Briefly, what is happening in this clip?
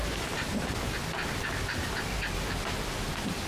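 Golden retriever puppies, about three weeks old, making small calls while playing together.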